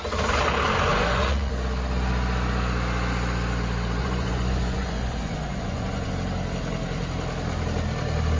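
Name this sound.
diesel generator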